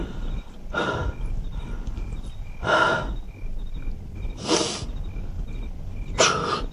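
A young man's heavy breathing: four loud, sharp breaths about two seconds apart, over faint high chirps repeating in the background.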